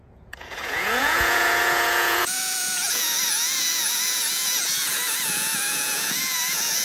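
DeWalt 20-volt battery chainsaw's electric motor spinning up with a rising whine, then running hard as the chain cuts into a small tree trunk, its pitch wavering as it is loaded. It cuts off suddenly near the end.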